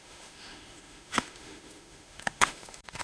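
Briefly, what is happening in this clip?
FoxEdge Atrax folding knife whittling a point on a small wooden stick: faint, scattered scrapes and shaving cuts.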